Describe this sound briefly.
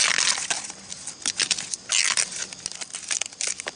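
Bamboo shoot sheaths being torn off by hand.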